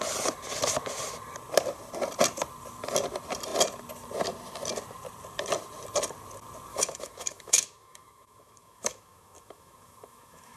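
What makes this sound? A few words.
toy playset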